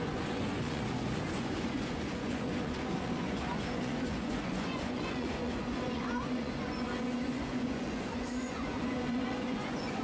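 Loaded autorack freight cars of a CSX train rolling past at close range: a loud, steady rumble of steel wheels on rail with a constant hum underneath.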